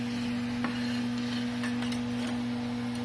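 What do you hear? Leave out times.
A steady electric hum with an even low drone, like a kitchen fan or appliance running.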